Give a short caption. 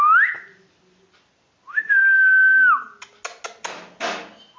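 A man whistling to a pet ringneck parakeet.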